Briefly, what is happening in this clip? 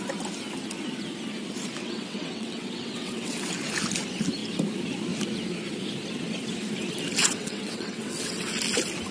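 Water trickling and lapping around a small fishing boat, with scattered light clicks and taps from the net and boat being handled.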